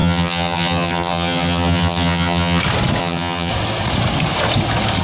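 Steady low rumble aboard a wooden fishing boat, with water sloshing against the hull and wind on the microphone.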